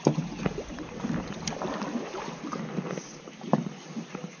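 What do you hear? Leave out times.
Small waves lapping and slapping irregularly against the hull of a drifting boat, with wind on the microphone and a few sharp knocks on the boat.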